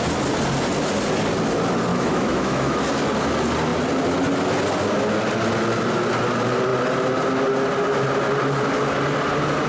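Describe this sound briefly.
Vintage IRT Lo-V subway train pulling out of a station and running past: the steady rumble of its wheels on the rails.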